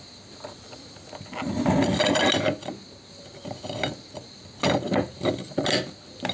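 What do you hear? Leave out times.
Irregular clicks and crackles from a crushed, toothpaste-smeared plastic tube being worked out of a hand-cranked meat grinder's barrel and auger.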